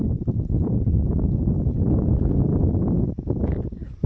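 Wind buffeting the phone's microphone: a steady, low, gusting rumble.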